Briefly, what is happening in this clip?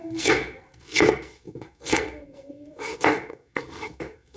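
Chef's knife slicing through a peeled raw sweet potato and knocking on a wooden cutting board.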